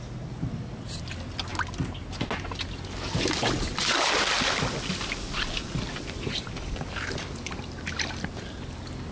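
A weighted cast net thrown from a small boat and landing on the water: a single sharp click about two seconds in, then a loud splash as the spread net and its lead weights hit the surface, followed by scattered small drips and sloshes.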